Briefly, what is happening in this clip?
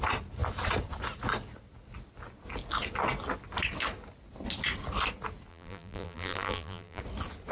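A person chewing a mouthful of food close to the microphone: an irregular string of short mouth sounds.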